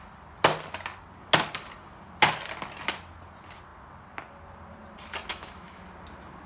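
Claw hammer smashing a flip phone on cardboard: four hard blows just under a second apart, each followed by a small clatter of plastic, then a few lighter knocks.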